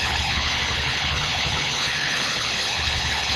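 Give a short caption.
Sawmill band saw running: a steady, loud noise over a low hum.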